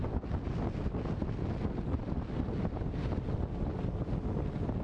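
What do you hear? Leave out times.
Wind buffeting the microphone of a helmet-mounted camera on a moving motorcycle, a steady heavy rush that covers the engine almost entirely.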